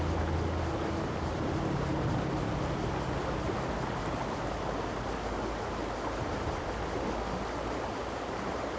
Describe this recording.
Cicadas sound, Traffic Sound, Stream, Very hot weather, Zoom H2n MS+ XY